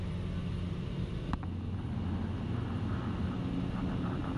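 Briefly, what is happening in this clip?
Floatplane's engine and propeller droning steadily in cruising flight, heard from inside the cabin.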